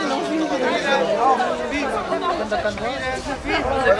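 Several voices talking and calling over one another on an open football pitch, no single voice clear, over a steady faint hum.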